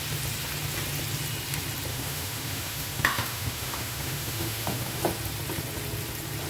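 Chopped onions, tomatoes and green chillies sizzling steadily in mustard oil in a nonstick pan, with a few brief knocks of a wooden spatula against the pan, about three and five seconds in.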